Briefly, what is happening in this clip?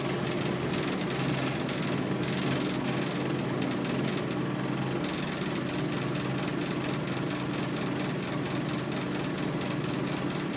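Scania OmniDekka double-decker bus heard from inside the passenger saloon.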